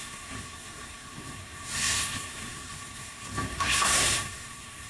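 Chicken and mushrooms sizzling in a stainless steel frying pan while a plastic spatula stirs them, with two louder scraping swishes of the spatula through the pan, about two seconds in and about four seconds in, the second the loudest.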